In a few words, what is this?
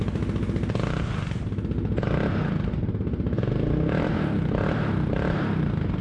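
ATV exhaust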